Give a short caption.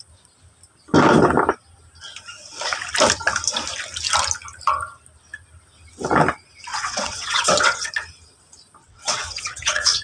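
Cut taro runners (takway) being washed by hand in a stainless steel basin of water.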